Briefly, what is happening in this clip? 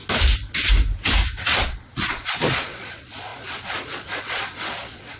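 Kitchen clatter at the stove.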